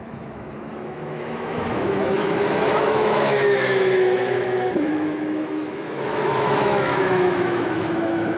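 TCR touring cars' turbocharged four-cylinder engines accelerating past at race speed. The engine note rises, drops suddenly at a gear change about four and a half seconds in, then swells again, loudest around three and a half and six and a half seconds in.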